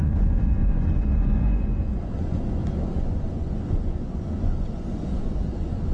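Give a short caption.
Jet airliner cabin noise on the ground: a loud deep rumble of engines and wheels.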